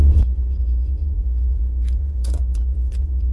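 A few faint, short plastic clicks of a Zig Real Brush marker's cap being pulled off and handled, the clearest about two and a half seconds in. Before them a low hum drops away suddenly about half a second in.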